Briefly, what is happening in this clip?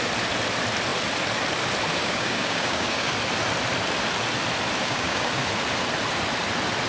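Small brook running steadily down a narrow, stony channel.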